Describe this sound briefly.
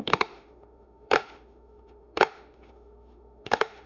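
Silicone bubbles of a flower-shaped simple dimple fidget toy being pressed in and out, each making a sharp click.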